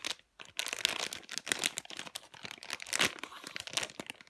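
Clear plastic packaging bag crinkling in the hands as the squishy toy inside it is handled: a dense run of irregular crackles with a brief lull about half a second in.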